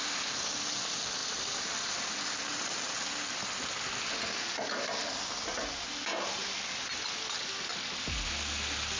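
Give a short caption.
Sliced rib-eye steak, onions and buttered baguette halves sizzling steadily on a hot flat-top griddle.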